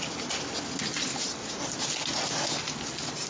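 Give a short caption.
A South African Boerboel noses and paws a food-filled rubber puzzle toy on concrete: scattered light taps, knocks and scrapes of the toy against the ground and step.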